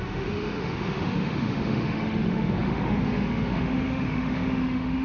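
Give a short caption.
Motor vehicle engine running loudly, its drone rising slowly in pitch.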